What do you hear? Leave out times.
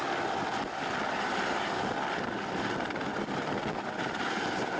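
Light single-engine helicopter hovering close by, its rotor and engine noise steady throughout with a thin high whine over it. The helicopter holds a slung line to workers below.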